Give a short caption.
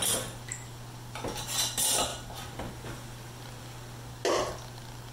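Glass quart canning jars being handled and set into an aluminum pressure canner: a soft scrape and a few light clinks as a metal band is screwed onto a jar.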